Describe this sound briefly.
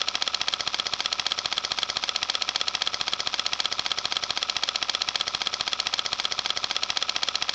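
Film projector running: a steady, fast, even mechanical clatter of the film being pulled through the gate, at an unchanging level throughout.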